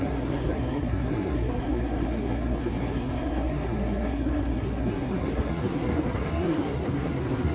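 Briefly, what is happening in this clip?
Interior of an MTR M-Train running.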